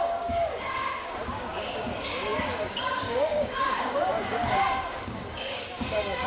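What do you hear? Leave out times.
Basketball being dribbled on a hardwood gym floor, with players' and spectators' voices echoing through a large gym.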